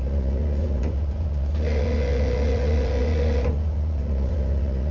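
Hydraulic motor of a brush mower attachment spinning free on the Cat 299D skid steer's auxiliary hydraulics, a steady whine from about one and a half seconds in for nearly two seconds, then stopping, over the skid steer's diesel engine running throughout. It is a test run of the motor for damage, and nothing sounds bad to the owner.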